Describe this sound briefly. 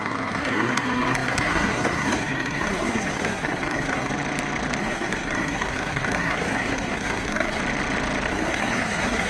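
X-Cell 60 model helicopter's glow-fuel engine running, heard close up from a camera mounted on the helicopter. The engine note is steady.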